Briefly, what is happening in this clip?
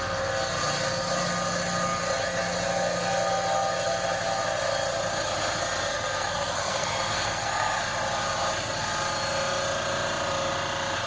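Table saw running and cutting through a block of wood.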